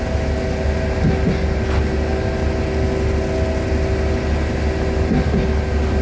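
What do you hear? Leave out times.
Concrete pump truck running steadily while pumping concrete through the delivery hose.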